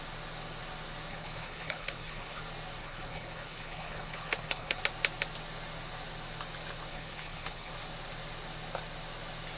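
Steady low hum in the room, with a few light clicks and a quick run of about six small taps around four and a half to five and a half seconds in. The taps come from handling the jar of pearl white powder pigment and a small plastic cup as the powder is tapped out.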